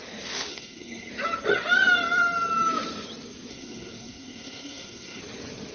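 A rooster crows once: a single call of about a second and a half that rises quickly, holds, and tails off.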